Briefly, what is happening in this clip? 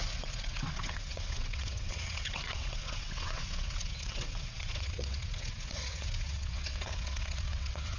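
Frogs and fish grilling over an open fire: a steady sizzle with scattered sharp crackles and pops from the fire.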